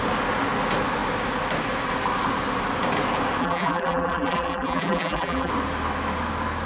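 Hands working a powder coating onto bone-in beef short ribs in a stainless steel bowl: soft handling with a few light clicks against the bowl, and a quick cluster of three sharper clicks about four and a half seconds in, over a steady background hum.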